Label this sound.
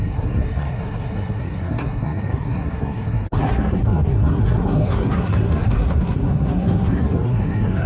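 siren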